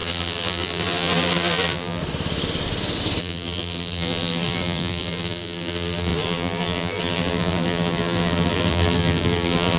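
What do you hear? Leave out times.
Go-kart's 212cc 6.5 hp single-cylinder overhead-valve engine (a Harbor Freight replacement motor) running under throttle as the kart drives away.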